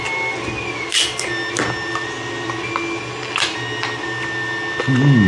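Sharp clicks and snaps of a clear plastic parts case being handled and opened, a few isolated clicks seconds apart, over a faint steady hum.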